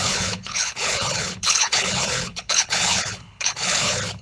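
Round file rasping across the cutters of a chainsaw chain, five even strokes about a second apart with a short pause between each: the chain being sharpened by hand.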